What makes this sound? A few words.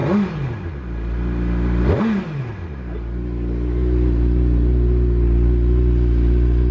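motorcycle engine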